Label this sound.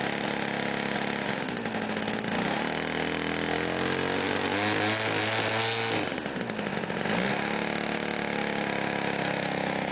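model airplane engine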